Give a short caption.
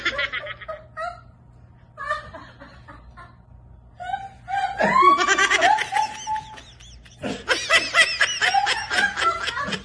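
People laughing hard in bouts of rapid, breathy pulses.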